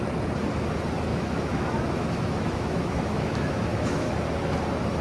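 Steady low mechanical rumble, like a running vehicle or aircraft, that swells in at the start and holds level throughout.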